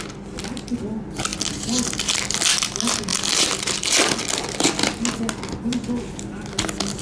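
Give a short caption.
Foil wrappers of Topps Chrome Platinum baseball card packs being torn open and crinkled by hand, in repeated bursts of crackling.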